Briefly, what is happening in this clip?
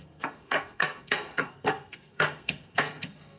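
Pestle pounding mint leaves and lemon pieces in a small white mortar.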